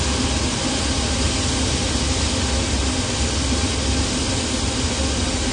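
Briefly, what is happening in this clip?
A cobbler's finishing machine running steadily with a low hum and a hiss of abrasion as the new rubber heel of a resoled shoe is sanded on its wheel.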